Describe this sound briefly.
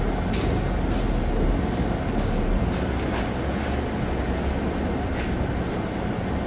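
Small butane torch burning with a steady rushing noise as its flame shrinks a heat-shrink butt connector over a repaired wire.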